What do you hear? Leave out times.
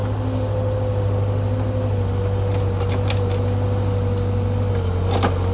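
Case backhoe's diesel engine running steadily under load, a low hum with a slightly wavering whine on top, as the rear backhoe bucket digs into brush and ground.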